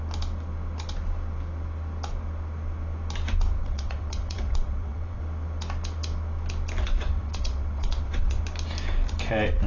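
Computer keyboard keys clicking irregularly, a few isolated presses at first and quicker runs of clicks in the last few seconds.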